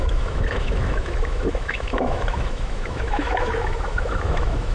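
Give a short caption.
Muffled underwater sound picked up by a submerged camera: a steady low rumble of moving water with scattered small clicks and pops.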